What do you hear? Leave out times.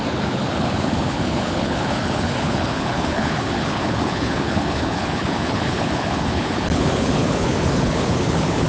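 Rushing water of the Amnicon River's high, fast rapids and waterfalls, a steady roar of white water.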